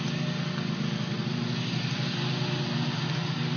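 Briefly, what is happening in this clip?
A steady low mechanical hum, like an engine or motor running, throughout.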